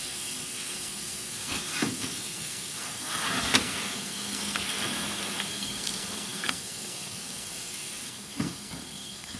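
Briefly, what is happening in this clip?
Steady hissing noise from a CNC panel-router line.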